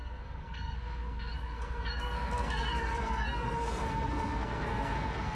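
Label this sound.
freight train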